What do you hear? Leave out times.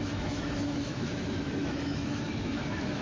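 Double-stack container well cars of a freight train rolling past, a steady rumble of wheels on the rails with a low, even hum.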